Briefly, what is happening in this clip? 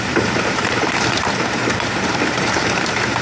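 Heavy rain falling steadily, with many sharp ticks of close drops striking.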